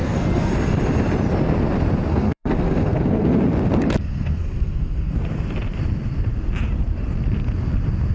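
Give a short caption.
Honda CB500X motorcycle riding at freeway speed in traffic: heavy wind rush on the action camera's microphone over the engine and surrounding trucks and cars.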